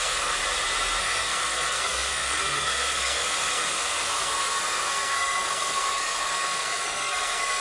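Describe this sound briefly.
Handheld hair dryer blowing steadily.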